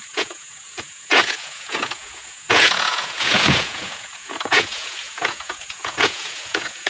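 Egrek, a long-poled harvesting sickle, cutting an oil palm frond: a series of sharp cracks and snaps as the blade bites and pulls through. About two seconds in, the severed frond crashes down through the leaves with a rustle and lands with a thump, followed by a few more cracks.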